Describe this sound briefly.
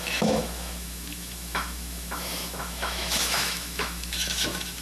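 A man's wordless vocal sounds.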